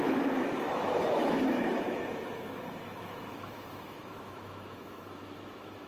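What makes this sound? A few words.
diesel train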